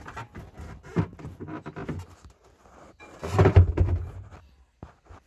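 Spare tire on its steel wheel being handled and set down into the trunk's spare-tire well, with rubbing and knocking and a heavy thud about three and a half seconds in as it settles into place.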